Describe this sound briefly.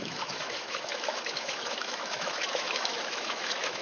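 Storm-surge floodwater welling up in a small frothy boil, with a steady bubbling trickle and fine splashing.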